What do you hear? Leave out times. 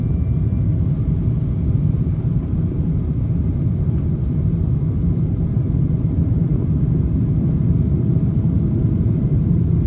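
Steady cabin noise inside a Boeing 777-200ER airliner: a loud, even rumble of engines and airflow, with a faint steady engine whine above it.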